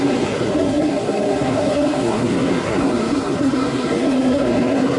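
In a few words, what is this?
carpet agitator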